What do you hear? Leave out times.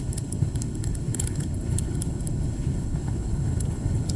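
Wood logs burning in an open fireplace.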